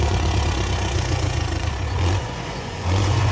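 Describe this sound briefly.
Ursus 914 Turbo tractor's turbo diesel running steadily under load.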